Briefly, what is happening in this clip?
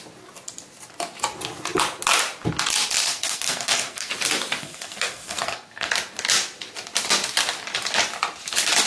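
Thin clear plastic protective film crinkling and crackling as it is peeled and pulled off a smart display's screen.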